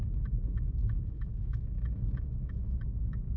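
Car interior road and engine rumble with a turn-signal indicator ticking steadily, about five clicks a second, while the car turns.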